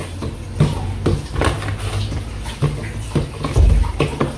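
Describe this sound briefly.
A metal spoon stirring thick, runny blended-bean batter in a plastic bucket: wet sloshing with irregular knocks of the spoon against the bucket.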